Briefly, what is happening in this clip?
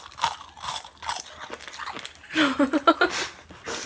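Frozen freezer pops being bitten and chewed: many small, sharp crunches of ice, close to the microphone.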